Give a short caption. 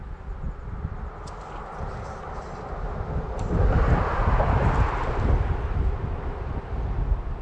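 Wind buffeting a phone microphone.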